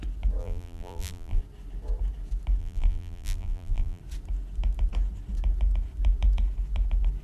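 Stylus tapping and scratching on a tablet's glass screen while words are handwritten: a scattered run of light clicks over a low rumble.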